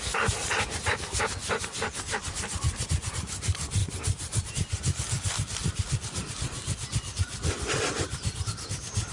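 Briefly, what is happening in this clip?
A hand briskly rubbing and scratching a wolf's thick fur right next to the microphone: fast, rhythmic brushing strokes that keep on steadily.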